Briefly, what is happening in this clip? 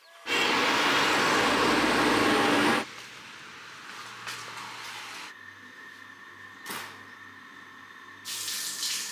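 Town street sounds cut together from several short clips, each starting and stopping abruptly. There are long stretches of loud traffic noise, vehicle horns tooting a few times, and voices.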